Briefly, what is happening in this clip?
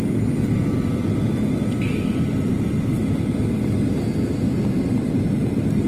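Steady airliner cabin rumble from the engines and air, heard at a window seat.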